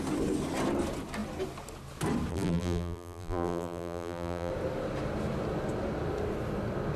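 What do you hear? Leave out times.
Vintage 1967 Otis traction elevator on a trip.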